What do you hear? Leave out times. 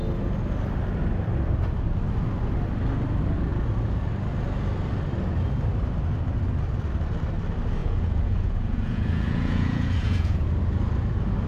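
Busy street traffic, with a steady rumble of passing engines.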